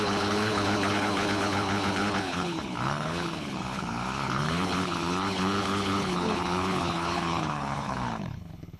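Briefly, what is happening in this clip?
Yamaha dirt bike engine revved hard again and again while the rear wheel spins in a muddy puddle, the revs climbing and dropping several times.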